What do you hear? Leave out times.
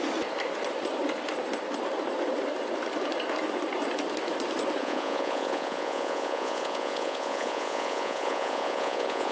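Steel wheels of a ride-on scale GE23 locomotive and its riding car rolling over small-gauge track, a steady rumble with many small clicks and clatters.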